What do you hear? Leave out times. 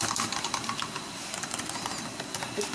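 Typing on an iNote 38BT Bluetooth keyboard: fairly quiet, uneven clicking of its round low-profile keys, with short pauses between runs of keystrokes.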